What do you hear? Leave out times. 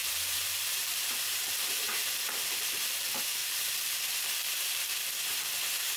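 Sliced pork and onion sizzling in a hot frying pan: a steady frying hiss with scattered small pops and crackles of spitting fat.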